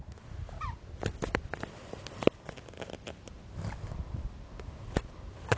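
House sparrow giving a short falling chirp about half a second in and another near the end, amid a run of sharp, irregular taps.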